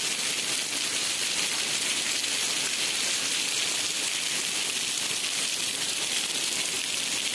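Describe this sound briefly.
Steady rain falling on a wet cobblestone street and pavement: an even, unbroken hiss.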